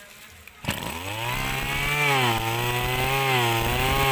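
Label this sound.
brushcutter engine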